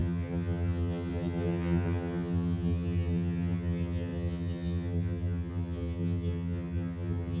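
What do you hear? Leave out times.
Freight cars rolling past close by: a steady low rumble of steel wheels on rail.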